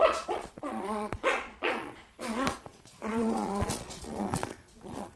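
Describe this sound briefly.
Small dogs play-fighting, giving short growls, yips and barks at irregular intervals.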